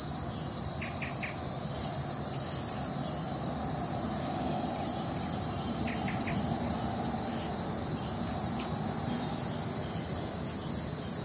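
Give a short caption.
Steady, high-pitched chorus of insects trilling without a break, with a few faint short chirps now and then.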